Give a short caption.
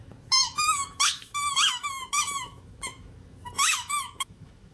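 A Shiba Inu chewing a spiky squeaky toy ball, squeezing out a quick run of short, high squeaks.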